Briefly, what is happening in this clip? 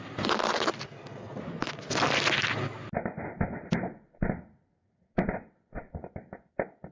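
A car tyre rolling slowly over small objects and crushing them: loud bursts of dense crackling and crunching alternate with runs of separate sharp pops and snaps. Several short clips are spliced together, with abrupt cuts and brief silences between them.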